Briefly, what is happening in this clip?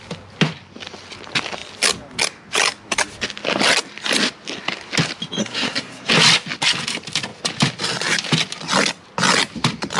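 Hand tools scraping on brick and mortar.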